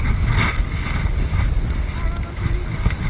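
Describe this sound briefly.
Wind rushing over the microphone and skis hissing through powder snow on a downhill run, a steady noise throughout.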